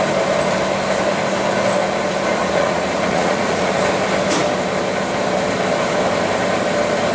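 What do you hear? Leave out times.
Metal-turning engine lathe running at low spindle speed, about 65 rpm, set up for thread cutting: a steady motor and gear hum.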